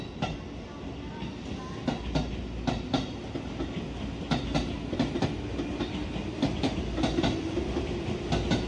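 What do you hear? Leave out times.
A JR West 221 series electric train pulling away: wheels clicking irregularly over rail joints and points, with a motor note that rises as it gathers speed.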